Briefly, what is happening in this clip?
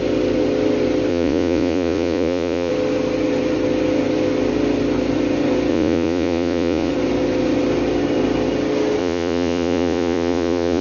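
A mini rice mill running steadily, its motor and belt-driven milling head making a constant mechanical hum with a hiss over it.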